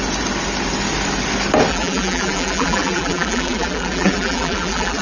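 Grated carrots sizzling in a non-stick kadai over full flame as a wooden spatula stirs them, the water they released cooking off. One sharp knock about one and a half seconds in.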